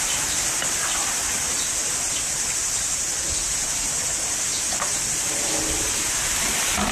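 Steady high-pitched hiss of outdoor background, with a few light taps of a wooden spoon against a metal pot as sauce is spooned onto the rice.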